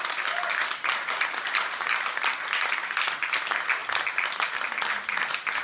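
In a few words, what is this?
applause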